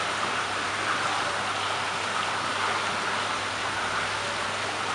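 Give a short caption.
Steady splashing and trickling of water in a koi pond.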